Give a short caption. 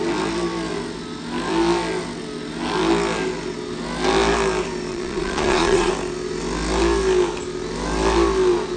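Handheld electric percussion massager running steadily.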